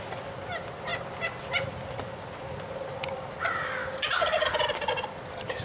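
Wild turkey gobbling about three and a half seconds in, a loud, rapid, rattling call that falls in pitch. Shorter calls from the flock come before it.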